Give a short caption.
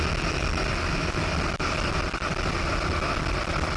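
Motorcycle riding at speed.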